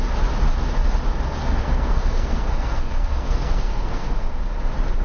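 Car driving, heard from inside the cabin: a steady low road rumble.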